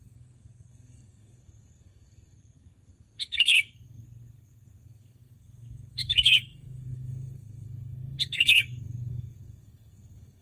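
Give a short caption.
Sooty-headed bulbul (kutilang) calling.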